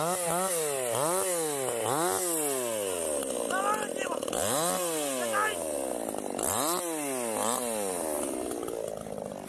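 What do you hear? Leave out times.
Two-stroke chainsaw being revved hard and let fall again and again.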